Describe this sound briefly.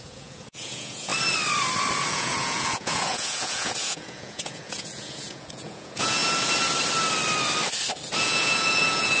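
Pneumatic ratchet running in four short bursts, each a loud hiss with a steady whine, working bolts on the underside of a Toyota Previa's engine and transmission.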